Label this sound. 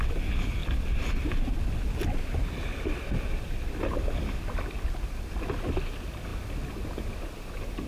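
jet ski engine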